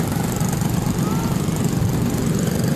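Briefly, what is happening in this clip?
Small kart engines running steadily at a distance.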